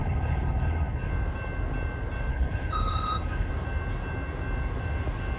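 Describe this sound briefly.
Air whistle on the back-up hose of an Amtrak Superliner car, blowing the grade-crossing signal: two long blasts, one short and one long, each a single shrill tone. Under it runs the steady low rumble of the passenger train backing along the tracks.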